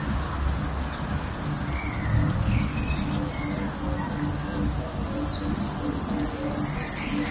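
Small birds chirping and singing continuously in quick, high-pitched phrases, over a faint low background rumble.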